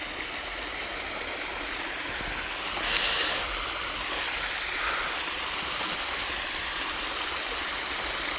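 Steady outdoor background noise with a low rumble, a mix of wind and distant city traffic across the river, with a brief rustle about three seconds in.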